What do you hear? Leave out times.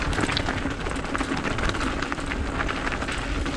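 A motor vehicle running steadily, its engine giving a constant drone with a low rumble under a rough, rattling noise.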